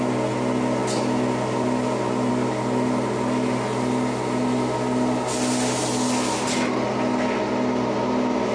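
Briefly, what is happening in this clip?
Thermoforming machinery running with a steady electric hum and a pulsing tone.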